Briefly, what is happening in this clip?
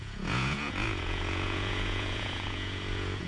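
Sport quad (ATV) engine revving hard while it is ridden fast over a dirt motocross track, its pitch climbing through each burst of throttle and dropping off again over and over, with rattle from the machine over the rough ground.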